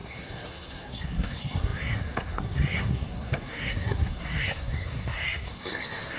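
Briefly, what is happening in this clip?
Birds calling and chirping around a pond.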